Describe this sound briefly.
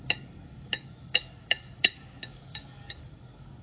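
Chopsticks clinking against a porcelain plate while tossing a salad.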